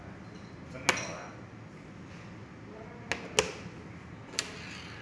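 Five sharp clicks and knocks, the loudest about half a second in and about three seconds in. They come from the metal connectors of a magnetic Lightning charging cable and an iPhone being handled on a wooden desk.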